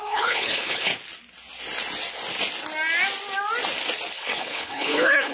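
Rustling and crinkling of plastic-bagged jeans being handled, with short bursts of talking voices over it.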